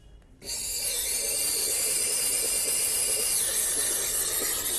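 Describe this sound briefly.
Steam cleaner gun hissing as hot steam is blown through a Yamaha R15's radiator to flush out the dirt left after draining the coolant. Three short blasts.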